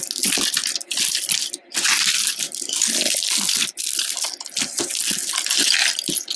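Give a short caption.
A pile of costume jewelry (metal chains, faux pearls and beads) clinking and rattling as a hand rummages through it, in a run of short bursts with brief pauses.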